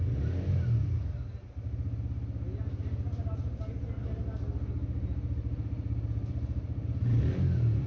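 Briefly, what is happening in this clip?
TVS Raider 125's single-cylinder four-stroke engine idling.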